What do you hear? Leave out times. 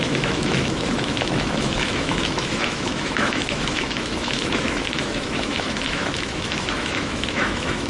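Steady rain falling, made of a dense hiss of countless close individual raindrops on hard surfaces, with a low rumble underneath.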